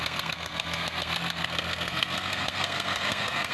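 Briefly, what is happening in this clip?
Diesel engines of two tractors, a Swaraj 744 and an Eicher 242, running hard under load while chained together and pulling against each other. The engine note shifts up and down several times as the throttles change.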